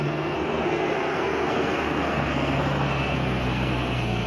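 Tanker truck's engine running as it passes close by, a loud, steady rumble.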